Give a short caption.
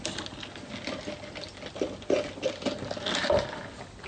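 Handling noise from a phone held against cloth: scattered knocks and rustles.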